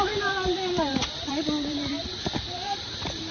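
High-pitched voices in short, drawn-out calls and words, over a steady high hiss, with light footsteps on stone steps.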